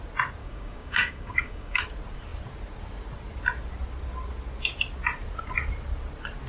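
Computer keyboard keystrokes: about a dozen short, irregular clicks as a short command is typed.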